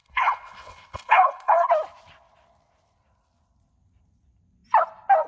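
Squirrel dog barking treed, the tree bark that says she has a squirrel up the tree: four quick barks in the first two seconds, a pause, then two more near the end.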